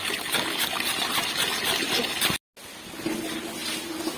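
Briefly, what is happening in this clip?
Water running from a wall tap and splashing into a plastic basin, a steady trickling splash.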